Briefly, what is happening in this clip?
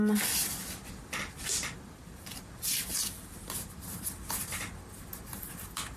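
Hands handling paper stickers and planner pages: soft rustles and light taps.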